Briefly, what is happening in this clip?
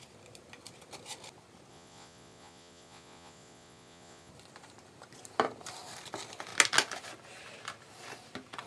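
Mostly near silence, broken by faint clicks and scrapes of hollow lightweight-PLA printed fuselage parts being handled and slid together.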